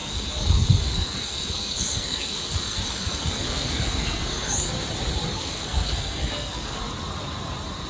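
Outdoor birdsong: a few short, high chirps a couple of seconds apart over a steady high-pitched hum, with an uneven low rumble underneath.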